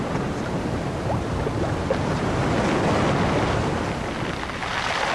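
Sea water washing and lapping, with paddle strokes in the water from a two-man kayak being paddled; the wash swells a little louder about halfway through.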